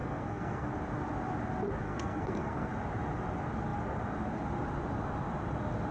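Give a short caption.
Steady outdoor city background noise, a low hum of distant traffic.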